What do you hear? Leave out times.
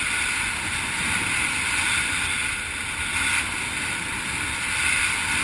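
Airflow rushing over the camera on a paraglider in flight in strong wind.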